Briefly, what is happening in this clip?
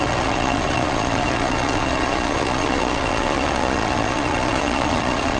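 X2200-series diesel railcar running along the line.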